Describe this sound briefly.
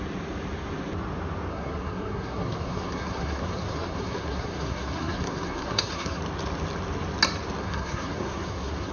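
Metal spoon stirring chicken pieces in a stainless steel cooking pot.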